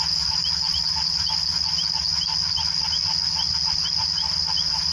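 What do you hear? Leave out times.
Night chorus of crickets and other insects: a steady high-pitched trill with rapid, evenly repeated chirps over it, running unbroken.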